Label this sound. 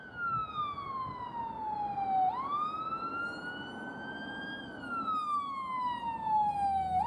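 fire engine siren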